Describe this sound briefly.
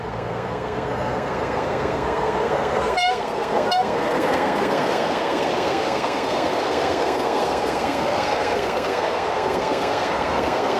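Loaded freight train hauled by an HŽ Cargo class 1141 electric locomotive, its wheels rumbling on the rails and growing louder as it draws near.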